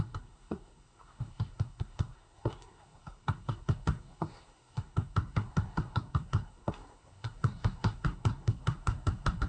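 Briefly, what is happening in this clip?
A small pad dabbing white pigment ink onto card stock on a tabletop.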